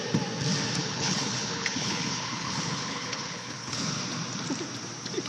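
Running footsteps of small children and an adult on a hardwood gym floor: light, irregular thuds.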